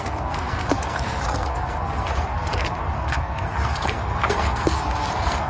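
Wind buffeting the microphone outdoors, a steady low rumble, with a few faint scattered clicks over it.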